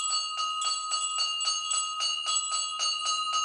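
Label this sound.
bell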